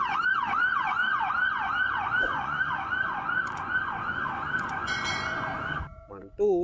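Police siren sounding in a fast yelp, a rapidly repeating falling sweep about three times a second, that cuts off suddenly about five and a half seconds in.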